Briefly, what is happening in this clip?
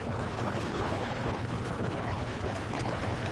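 Steady rush of splashing water with many small crackles and a low steady hum underneath.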